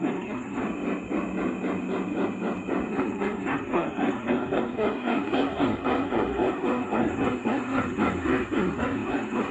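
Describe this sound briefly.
Steam locomotive exhaust beating hard and fast, with overlapping beats from two dissimilar engines working upgrade in a drum-like double rhythm, along with hiss of steam.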